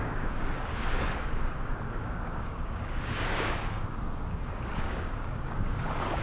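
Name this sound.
waves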